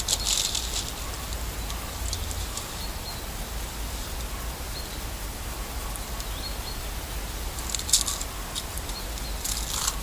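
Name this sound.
plastic packet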